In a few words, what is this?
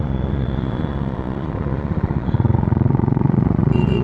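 motorcycle exhaust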